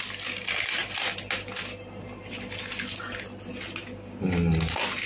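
Crinkling and tearing of packaging as a small vape pod box is opened by hand. Sharp irregular rustles come thickly in the first two seconds, thin out in the middle, and pick up again near the end.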